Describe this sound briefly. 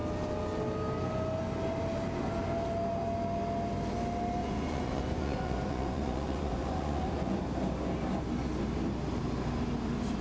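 Inside a moving bus: steady engine and road rumble.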